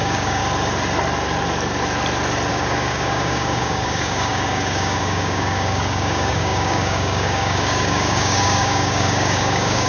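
Small engine running steadily at low revs, holding one pitch throughout.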